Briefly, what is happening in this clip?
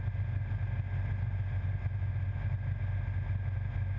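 Motorcycle cruising at a steady speed: an even low engine drone mixed with wind and road noise, with a faint steady whine above it, picked up by a camera mounted low by the front wheel.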